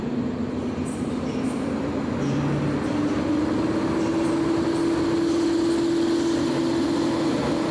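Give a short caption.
Electric train running past close by.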